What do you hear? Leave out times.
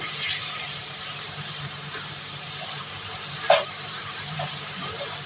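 Minced pork and tomato sizzling steadily in a non-stick wok, with a few short scrapes of the spatula as the mixture is stirred.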